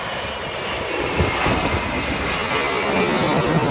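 Airbus A380-861's four Engine Alliance GP7200 turbofans on final approach, a steady jet noise that grows louder as the airliner passes low overhead.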